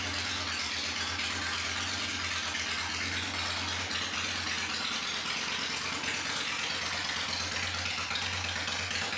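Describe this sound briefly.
Honda Shadow VLX's 583 cc V-twin engine running steadily at idle through aftermarket exhaust pipes.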